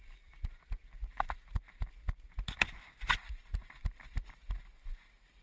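Running footsteps heard through a body-worn GoPro: an even run of deep thumps, about three a second, as the camera jolts with each stride, stopping about four and a half seconds in.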